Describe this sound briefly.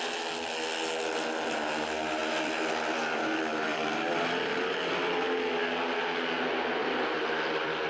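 Several speedway bikes with 500 cc single-cylinder engines racing together, loud throughout. The engines rise and fall in pitch again and again as the riders go round the track.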